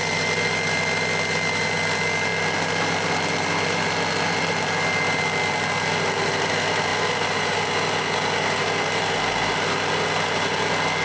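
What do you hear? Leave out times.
Small benchtop milling machine running steadily with a high, even motor whine while its 10 mm end mill takes a light cut along a wooden rifle stock as the table is hand-fed.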